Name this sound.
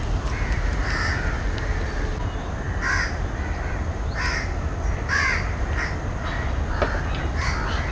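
crow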